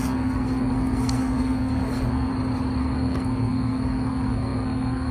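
Goodman PHK036 3-ton packaged heat pump running steadily in cool mode: a constant low hum over the rush of the condenser fan.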